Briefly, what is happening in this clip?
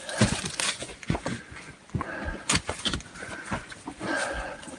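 Irregular crunching and scraping of footsteps and hands on dirt, dry leaves and rock during a scramble down a steep trail.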